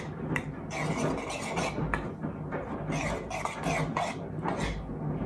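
A small metal measuring spoon stirring a flax egg of flaxseed and hot water in a bowl, scraping and clinking against the bowl in repeated irregular strokes.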